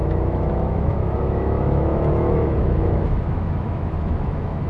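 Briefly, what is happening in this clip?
2013 Jaguar XKR's supercharged 5.0-litre V8 accelerating, heard from inside the cabin: the engine note rises in pitch in two pulls.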